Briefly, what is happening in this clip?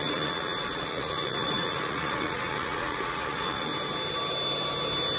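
Dyson cordless stick vacuum running steadily as it is pushed across the floor: a steady rush of air with a thin high whine.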